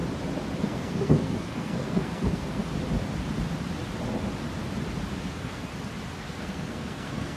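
Thunder rumbling through steady rain, with a sharp loud jolt about a second in, then a long rolling rumble that slowly eases off.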